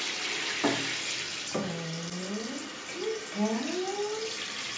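Handheld shower sprayer running water into a plastic tub, a steady hiss. Over it come a few short vocal sounds that slide up and down in pitch, about a second in, around two seconds and near four seconds.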